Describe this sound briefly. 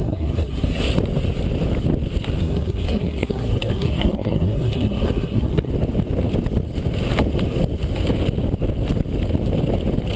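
Wind buffeting the microphone of a helmet camera on a fast mountain-bike descent, mixed with the knocks and rattle of the bike and its tyres on a rough dirt trail.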